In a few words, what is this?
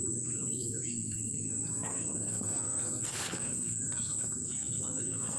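insects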